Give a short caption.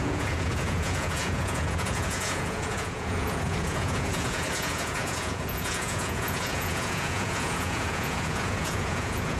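Volksbus 17-230 EOD bus's MWM 6.12 TCE six-cylinder turbo-diesel running under way, with ZF 6AS automated gearbox.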